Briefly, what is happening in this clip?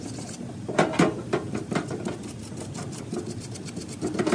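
A stiff-bristle parts-washer brush scrubbing a carburetor body in fast strokes, with cleaning fluid running through the brush and splashing off the metal.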